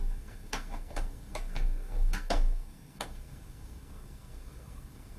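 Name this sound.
computer keyboard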